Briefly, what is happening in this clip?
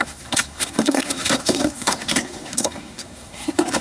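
Irregular clicks, snaps and rattles of plastic wiring-harness connectors and wires being worked loose and pulled off a BMW E46's engine control unit.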